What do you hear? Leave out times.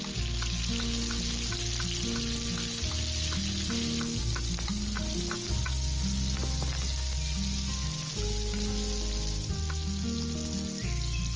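Marinated chicken pieces dropped into hot oil in a miniature stainless steel pot.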